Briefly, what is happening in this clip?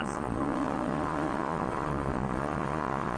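Ferrari 458's 4.5-litre V8 engine running at a steady cruise, heard from inside the car over road and wind noise.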